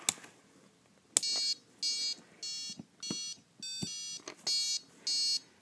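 A click, then a piezo buzzer on a Super Bee gas RC kill switch giving short, high-pitched beeps, one about every 0.6 s, starting about one and a half seconds in, as the unit's glitch-sensitivity setting is stepped to level 2.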